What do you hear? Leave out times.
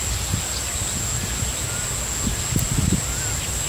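Open-field ambience.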